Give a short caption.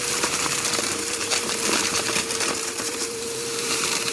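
Bissell PowerForce upright vacuum running with a steady motor whine while its brushroll sucks up a pile of dry debris, lint, dried leaves and seeds, crackling and rattling through the nozzle.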